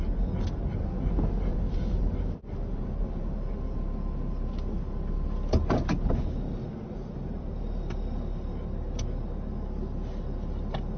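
Steady low vehicle engine rumble, with a brief dropout about two and a half seconds in and a few clicks about five and a half seconds in.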